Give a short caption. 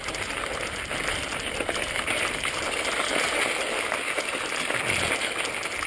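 Mountain bike riding over snow- and ice-covered singletrack: a steady crackling crunch of tyres on snow.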